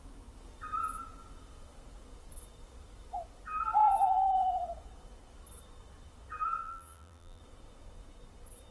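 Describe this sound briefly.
Owl calls.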